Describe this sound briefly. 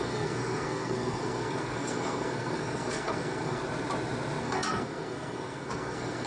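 Steady, even rushing hum.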